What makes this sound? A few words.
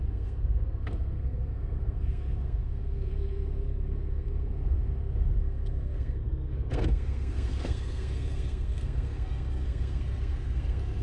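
car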